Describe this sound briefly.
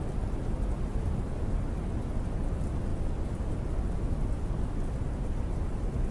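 Steady rain ambience: an even wash of rain noise with a deep low rumble and faint scattered patter of drops.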